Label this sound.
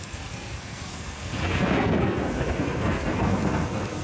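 thunderstorm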